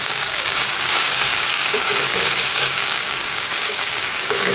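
Masala-coated raw nendran plantain slices and curry leaves sizzling steadily as they shallow-fry in hot coconut oil in an aluminium kadai. A metal spatula moves among them, stirring and turning the pieces.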